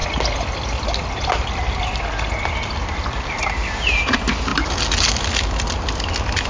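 Water dripping and trickling, with many sharp single drops scattered irregularly throughout.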